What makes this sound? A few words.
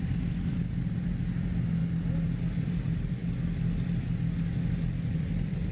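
motorcycle engine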